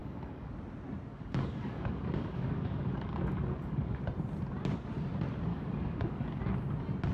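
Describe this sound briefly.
Aerial fireworks display going off.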